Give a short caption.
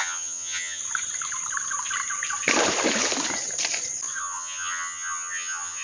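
Whopper Plopper topwater lure being retrieved across still water: its spinning tail plops and gurgles on the surface in a run of small splashes.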